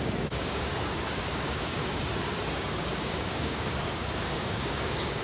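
Steady rush of a small stream or spring water flowing over rocks, with a brief dip about half a second in.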